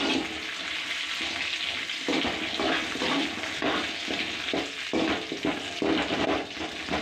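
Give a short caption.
Shallots, garlic and dried red chillies sizzling in hot oil in a pan, with a steady hiss, while a perforated steel spatula stirs them, scraping and knocking against the pan again and again.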